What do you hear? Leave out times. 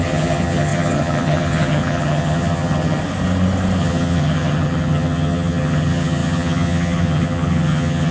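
Kubota DC70 Plus rice combine harvester running under load while cutting and threshing.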